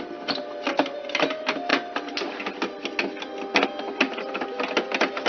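Hard plastic printer parts clicking and clattering as they are handled and fitted into a Kyocera printer, in many sharp irregular clicks.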